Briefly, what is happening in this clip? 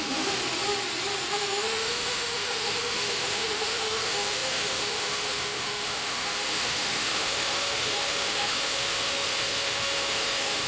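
Corded electric drill running with its bit boring into a glazed ceramic wall tile: a steady motor whine over the grinding of the bit, dipping slightly in pitch as it bites.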